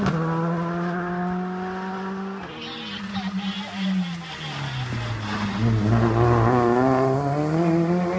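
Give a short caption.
Rally car engines at full throttle as the cars pass on a wet road.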